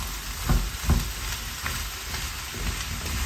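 Chopped meat and vegetables sizzling in oil in a frying pan, with a steady hiss. A spatula knocks and scrapes against the pan a few times as the food is stirred.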